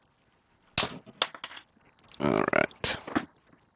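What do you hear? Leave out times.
Diagonal cutters snapping through the hard clear plastic of a PSA graded card holder.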